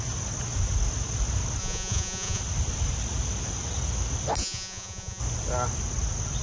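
Steady high-pitched insect chirring in the background, with a single sharp crack about four seconds in: a golf club striking a ball off the tee.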